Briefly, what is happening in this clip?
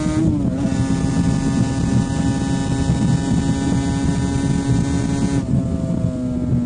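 1984 Yamaha RD500's liquid-cooled 499 cc two-stroke V4 running at speed, heard onboard with wind rush.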